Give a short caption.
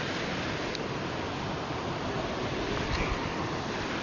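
Fast-flowing glacial river rushing steadily, with a few faint short clicks over it.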